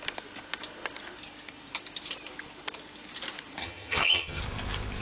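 Keys clicking and jingling in a door lock as a door is unlocked, with many small sharp metallic ticks. About three and a half seconds in comes one short, loud squeak that rises and falls in pitch.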